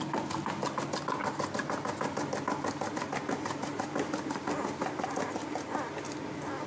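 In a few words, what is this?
puppy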